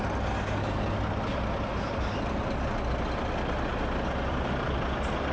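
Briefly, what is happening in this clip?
Heavy diesel trucks, Renault T-Range tractor units among them, driving past one after another, engines pulling away with revs rising through the gears.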